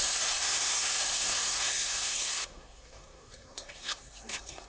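Air hissing out of a bicycle inner tube's valve as the tyre is let down. The hiss is steady and cuts off abruptly a little past halfway, followed by a few light clicks.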